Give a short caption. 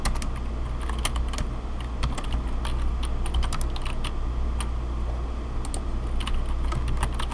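Typing on a computer keyboard: irregular runs of key clicks with short pauses between, as a shell command is entered.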